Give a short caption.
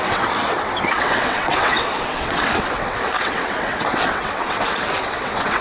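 Footsteps on a wet, muddy dirt path.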